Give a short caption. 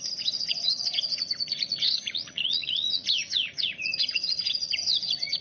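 Domestic canaries singing continuously: long rolling phrases of rapid trills and sweeping chirps, with a few held whistled notes.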